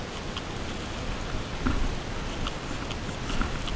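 Plastic bags worn over the hands crinkling in scattered small crackles as they rub a goat kid's coat, with a soft thump about two seconds in.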